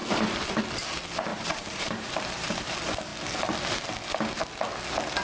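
Washed rice frying with onion and garlic in a pot, sizzling with scattered crackles while a plastic rice paddle stirs and scrapes through it.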